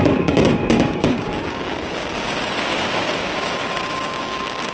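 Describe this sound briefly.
Fireworks display.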